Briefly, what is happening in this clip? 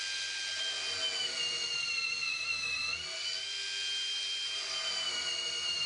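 Cordless drill running continuously as it bores a bit down into a wooden beam.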